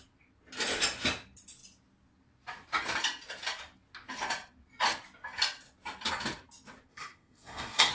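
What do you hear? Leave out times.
Dishes and utensils clattering at a kitchen sink.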